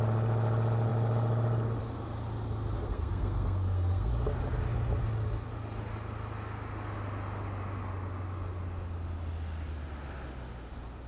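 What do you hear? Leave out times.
Mercedes-Benz CL63 AMG's naturally aspirated 6.2-litre V8 on its stock exhaust, heard from inside the cabin while driving at low revs.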